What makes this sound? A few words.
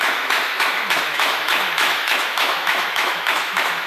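applause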